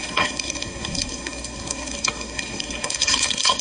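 Silicone whisk stirring a wet flour-and-water batter in a glass bowl, a faint sloshing, with one sharp click about half a second in and a few small ticks later.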